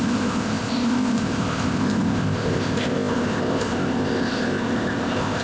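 A steady low droning hum holding one pitch, with fainter higher tones over a rough noisy bed.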